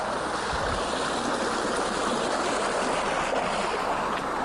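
A creek running over rocks: a steady rush of flowing water, with a single faint tap about four seconds in.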